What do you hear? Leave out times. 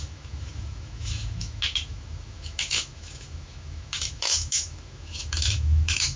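A plastic spatula scraping and crumbling pressed eyeshadow out of a clear plastic compact, heard as irregular clicks and scratches.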